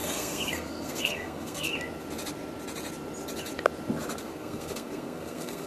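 Graphite pencil on paper, faint short strokes and dots as electrons are drawn onto a diagram, with a sharp tick about three and a half seconds in.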